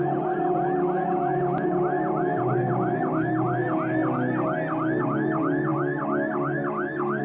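Motorcade escort siren in fast yelp mode, rising and falling about three times a second without a break, over steady lower tones.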